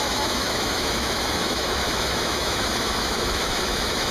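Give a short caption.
Steady, unbroken rush of water pouring into a pool.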